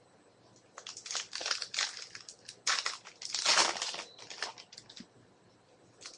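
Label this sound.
card packs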